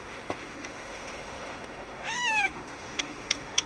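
A black-and-white kitten meows once, a short high meow about two seconds in that rises and then falls. A few sharp clicks follow near the end.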